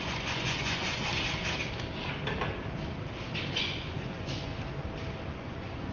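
Plastic trigger spray bottle squirting soap solution onto a truck door to neutralize caustic oven cleaner: a quick run of hissing sprays in the first two seconds, then a few single spray bursts.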